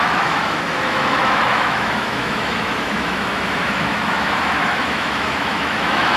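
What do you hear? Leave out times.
Road traffic noise: a steady rush of cars and tyres on a multi-lane road.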